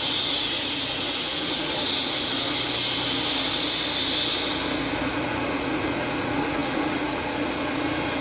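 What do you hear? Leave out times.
Steady mechanical hiss over a constant hum.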